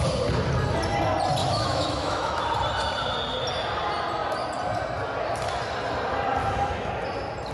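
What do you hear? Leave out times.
Indoor volleyball rally on a hardwood gym court: the ball being struck, sneakers squeaking on the floor several times, and players calling out. It all echoes in a large hall.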